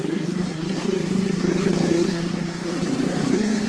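An engine running steadily, with a low hum that grows louder over the first couple of seconds and then swells and eases a little.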